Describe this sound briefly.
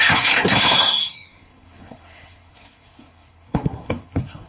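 Metal clanks, knocks and clinks as the crankcase of a Lycoming O-360 aircraft engine is handled and its halves are separated, with tools and parts set down on the workbench. Some strikes ring brightly.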